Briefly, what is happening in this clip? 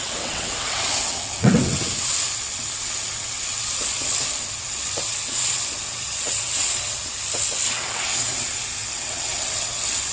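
Airbrush hissing as it sprays paint, the hiss swelling and easing as the trigger is worked.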